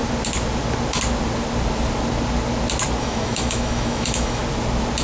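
Scattered sharp clicks of computer input buttons pressed while selecting faces in Blender: about nine, some in quick pairs, over a low steady hum.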